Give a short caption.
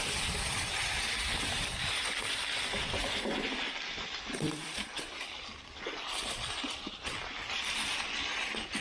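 Mountain bike rolling down a trail covered in dry fallen leaves: a steady rustling crackle of the tyres through the leaves.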